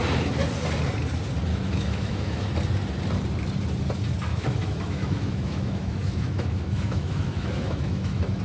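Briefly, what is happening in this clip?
Freight train cars, bulkhead flatcars and covered hoppers, rolling past on the track: a steady low rumble of wheels on rail with faint scattered clicks.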